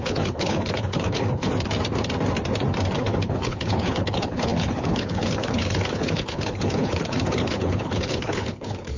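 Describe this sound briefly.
Large hailstones pelting a van's roof and cracked windscreen, a loud, dense, continuous clatter of impacts heard from inside the cab.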